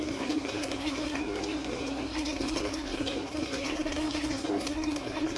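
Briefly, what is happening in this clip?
Water running through a small cleanup sluice, fed by a pump that hums steadily.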